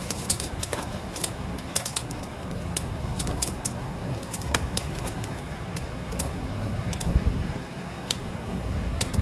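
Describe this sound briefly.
Shock-corded tent pole sections clinking and snapping into each other as the pole is unfolded and joined, a scatter of sharp irregular clicks over a steady low rumble.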